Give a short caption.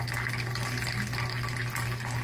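Water trickling and dripping from a bathroom sink faucet into the basin, with scattered small drips over a steady low hum.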